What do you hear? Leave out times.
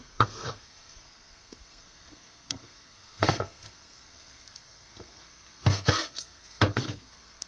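Irregular knocks and scraping strokes on wood, coming singly and in several short quick runs.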